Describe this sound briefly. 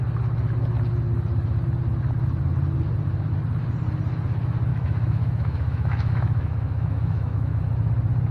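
Steady low rumble of a car being driven.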